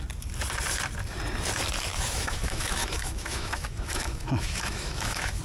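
Footsteps crunching and crackling through dry fallen leaves on a forest floor, irregular, with one louder thump about four and a half seconds in.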